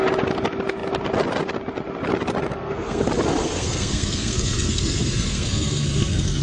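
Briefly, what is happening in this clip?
Bass boat running fast on the lake: the outboard motor's steady tone under wind and knocks from the hull and wind on the microphone.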